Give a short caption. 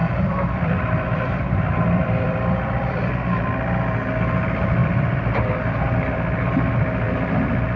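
SDLG crawler excavator's diesel engine running steadily as it digs, with a steady whine that wavers a little in pitch and a few sharp knocks scattered through.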